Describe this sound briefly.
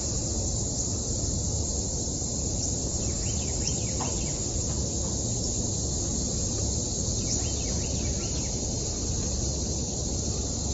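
Steady high-pitched insect chorus with a low rumble underneath and short chirps now and then.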